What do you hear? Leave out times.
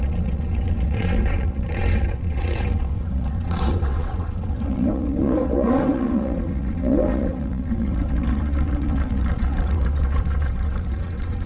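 Lamborghini Huracán's V10 engine running at a slow cruise, a steady low drone.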